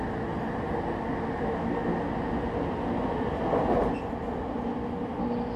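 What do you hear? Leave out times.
JR East E217 series EMU motor car with a Mitsubishi IGBT inverter, running between stations and heard from inside the car.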